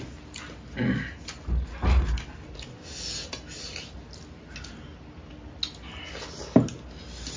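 Eating sounds: chewing and hands squishing rice on steel plates, with a few short dull thumps around one and a half seconds in and one sharp knock about six and a half seconds in.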